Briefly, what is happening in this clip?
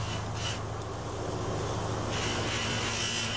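Bench buffing machine running with a steady low motor hum while a sterling silver buckle is pressed against the spinning buffing wheel for its final buff, giving several short hissing rubs that come and go.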